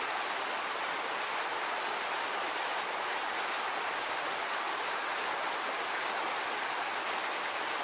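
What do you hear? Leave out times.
Waterfall: water pouring and splashing in a steady, unbroken rush, more hiss than rumble.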